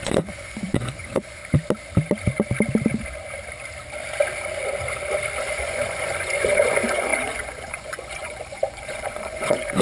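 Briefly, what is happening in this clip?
Swimmers heard underwater in a pool: muffled rushing and gurgling of strokes, kicks and bubbles.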